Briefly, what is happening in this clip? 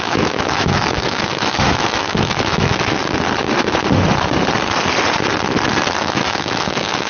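Dense, continuous crackle of many firecrackers going off at once, with scattered sharper pops.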